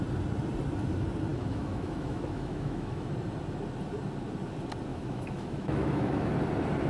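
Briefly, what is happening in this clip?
Steady road and engine noise heard from inside a moving car, a low hum of tyres and motor.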